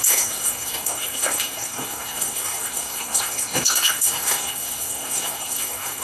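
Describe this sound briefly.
Cockatiel moving about its cage: scattered soft clicks and taps.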